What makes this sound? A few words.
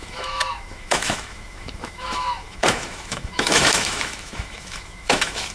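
chopping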